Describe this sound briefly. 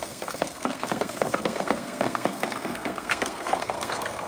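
Dozens of glass marbles and large orange balls rolling down a wet wooden chute, knocking against one another and the wooden sides: a dense patter of small clicks and clacks over the hiss of shallow running water.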